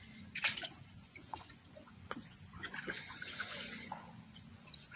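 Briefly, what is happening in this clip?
Canoe paddle strokes splashing and dripping water at irregular intervals, with a few light knocks, over a steady high-pitched insect drone.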